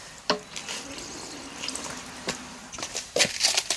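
Water running out of the opened drain valve at the bottom of an air compressor tank and splattering onto concrete in irregular drips and splashes, loudest near the end. This is condensed moisture being purged from the tank, and the water is a little oily.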